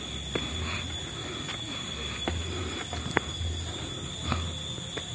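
Footsteps on a wet concrete path, soft thuds about once a second with light scuffing clicks. A steady high-pitched tone sounds throughout.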